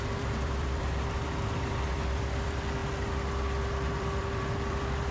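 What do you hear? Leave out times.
Heavy engine running steadily at constant speed, a low drone with a steady whine above it.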